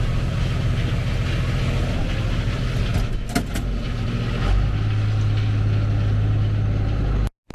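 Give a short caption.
John Deere 9400 combine's diesel engine and threshing machinery running steadily under load while harvesting corn, a continuous drone.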